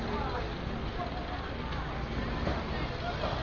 華美黃昏市場, Taichung City - Evening market
walking in the Evening market, Traffic sound